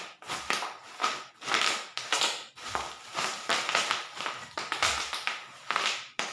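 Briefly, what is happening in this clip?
Bubble wrap popping and crinkling under bare feet trampling it.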